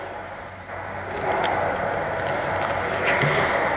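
Small steam iron hissing as it puts out steam onto fabric, the hiss growing louder about a second in and then holding steady.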